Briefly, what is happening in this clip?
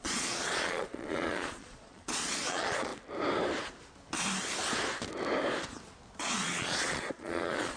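A man breathing hard under exertion during reverse snow angels.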